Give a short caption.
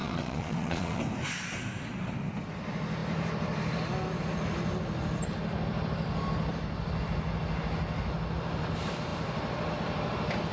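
Union Pacific double-stack container train passing close by.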